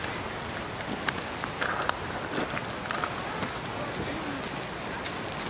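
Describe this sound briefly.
Steady hiss of falling water in a wet forest, with scattered footsteps and light rustling from someone walking on a dirt trail.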